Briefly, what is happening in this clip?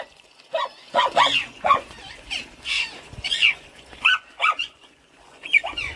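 Caged pet parrots calling: a busy run of short chirps and whistled calls.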